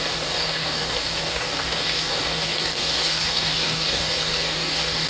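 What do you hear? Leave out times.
Eggplant slices being pressed into breadcrumbs, with soft rustling and a few sharp clicks.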